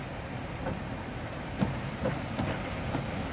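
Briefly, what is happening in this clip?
Steam saddle-tank locomotive and its coaches approaching and passing close by.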